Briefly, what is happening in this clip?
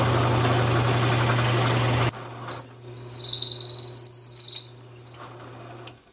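A drill press running, its twist bit boring into a segmented wood pen blank.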